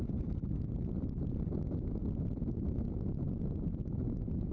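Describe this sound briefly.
Steady low rumble of wind buffeting a helmet-mounted camera's microphone on a moving motorcycle, with the motorcycle's engine running beneath it at an even pace.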